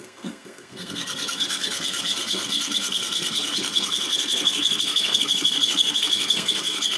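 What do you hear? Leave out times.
A cordless drill motor revs in several short bursts, rising and falling in pitch.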